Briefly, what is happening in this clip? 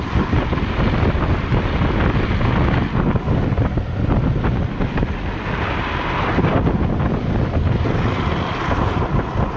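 Freebord wheels rolling fast on asphalt: a steady rumble with wind buffeting the microphone.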